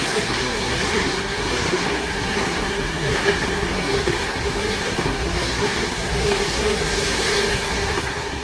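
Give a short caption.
Electric passenger train passing through a station: a steady rush and rumble of wheels on rail with a constant hum.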